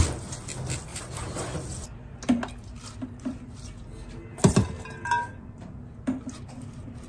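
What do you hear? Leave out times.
Kitchen tap running onto soybean sprouts in a mesh strainer in a stainless steel sink.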